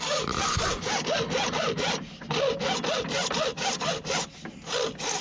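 Hand hacksaw cutting through white PVC pipe: rhythmic scraping back-and-forth strokes, about four to five a second, with a couple of brief pauses, stopping just before the end.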